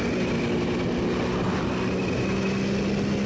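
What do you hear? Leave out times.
Triumph Sprint ST 1050's three-cylinder engine running under way over steady wind rush, its note climbing and dropping several times.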